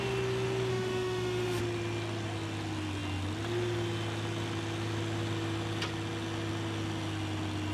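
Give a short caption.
Ford 9600 tractor's turbocharged six-cylinder diesel running hard under full load while pulling a weight-transfer sled.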